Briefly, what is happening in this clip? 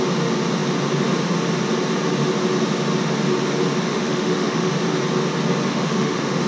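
Steady fan noise: an even hiss with a faint hum, no change or break.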